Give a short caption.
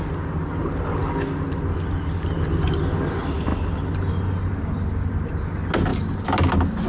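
Knocks and clatter of paddle and gear against a plastic kayak hull, in a few short clusters, over a steady low hum.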